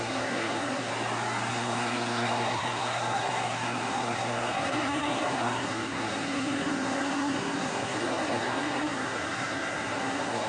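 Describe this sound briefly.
Vintage Hoover Concept upright vacuum cleaner running steadily as it is pushed over carpet and a rug: a constant motor hum under the rush of air.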